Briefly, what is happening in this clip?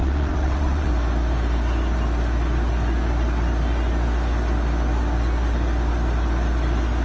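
Steady low hum of room noise with no changes or distinct events.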